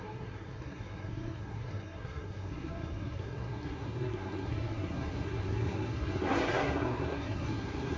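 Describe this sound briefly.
Horn of the lead EMD GP38 diesel locomotive blowing over the rumble of the approaching locomotives' engines.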